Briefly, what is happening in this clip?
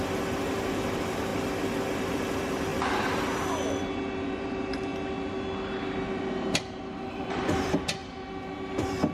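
Nakamura SC-150 CNC turning center with its spindle and chuck spinning: a steady machine hum with a constant tone.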